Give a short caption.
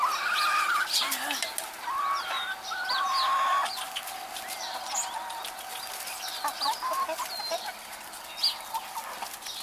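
Small flock of young chickens clucking and calling.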